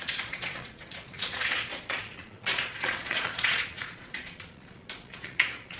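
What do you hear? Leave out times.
Hands crinkling small plastic bags and splashing in a sink of soapy water while golden pheasant heads are unpacked and put in to soak.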